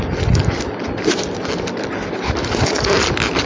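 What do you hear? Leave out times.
A small cardboard gift box being handled and prised open: low bumps and rubbing against the table.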